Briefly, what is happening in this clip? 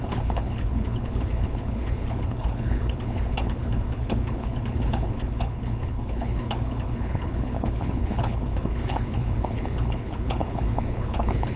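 Pot of chicken vegetable soup with biscuit dumplings in it, simmering: faint, irregular small pops and ticks of bubbles over a low steady hum.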